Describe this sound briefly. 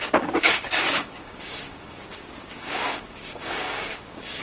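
Handling noise from parts of a Genie Canvas kit being unpacked or fitted together.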